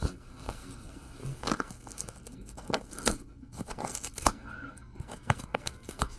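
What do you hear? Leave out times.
A vinyl record's mailing package being torn and picked open by hand: irregular tearing and crinkling with scattered sharp clicks, from a package that is hard to get open.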